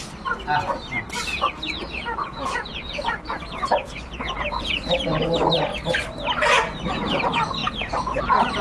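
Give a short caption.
A flock of domestic chickens clucking, with many short, high, falling calls overlapping.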